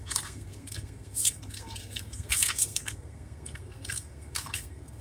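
Paper and packaging being handled, crisp rustles and crinkles in a string of short bursts over a steady low hum.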